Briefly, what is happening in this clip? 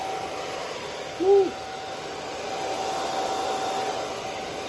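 Handheld hair dryer blowing steadily across a wet acrylic paint pour, a rush of air with a motor whine.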